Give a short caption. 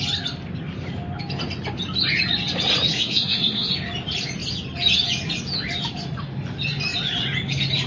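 A flock of small aviary birds chirping and chattering without pause, many calls overlapping.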